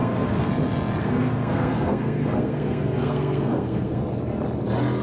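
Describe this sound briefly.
Offshore racing powerboats' engines running flat out as the boats pass at speed, a loud steady drone of several engine notes over a hiss of water.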